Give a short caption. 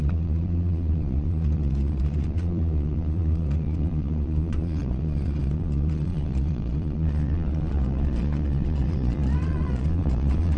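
Cabin rumble of an Airbus A320-232 with IAE V2527 engines landing.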